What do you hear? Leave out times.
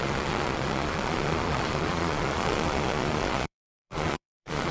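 Steady rushing wind and water noise aboard a moving river tour boat, with a low steady hum beneath.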